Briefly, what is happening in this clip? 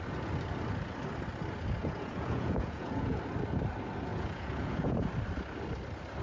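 Wind buffeting the microphone.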